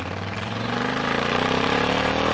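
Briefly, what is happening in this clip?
Honda VTX 1300S V-twin motorcycle engine revving up under acceleration.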